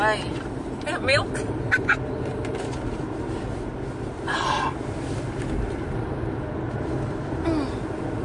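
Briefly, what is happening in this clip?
Steady road and engine noise inside the cabin of a car moving at highway speed, with a few brief knocks and bits of low talk between the occupants.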